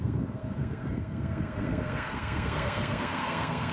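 Subaru BRZ's 2.0-litre flat-four boxer engine running on track, a loud steady engine note that rises slightly in pitch over the first two seconds, with a rough, noisy low end.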